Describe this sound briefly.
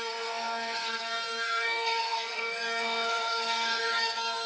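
High-speed router spindle on a CNC wood lathe whining steadily as it carves into a turning wooden log, with the noise of wood being cut.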